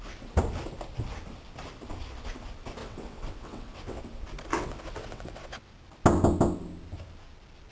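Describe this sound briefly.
Footsteps along an indoor hallway with camera handling noise.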